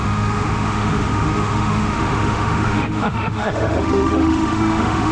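Outboard motor running at speed as a bass boat circles close alongside, a steady drone with water rushing from its wake.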